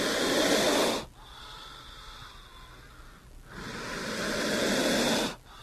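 Snake hissing: two long hisses, the first stopping about a second in, the second swelling up from about two and a half seconds and cutting off sharply near the end, with a faint steady high tone underneath.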